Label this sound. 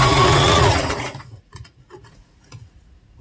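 sewing machine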